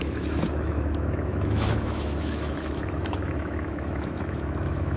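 A steady low hum with a few faint clicks and knocks on top, the loudest of them around two seconds in.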